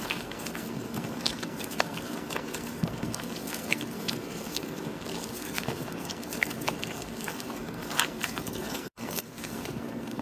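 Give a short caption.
A hand in a plastic glove squeezing and kneading raw eggs, palm sugar and pandan leaves in a glass bowl: irregular wet squishing with many small crackles and clicks.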